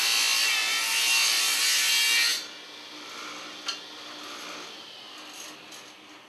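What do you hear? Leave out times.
Table saw ripping a long board lengthwise, a loud steady cutting noise.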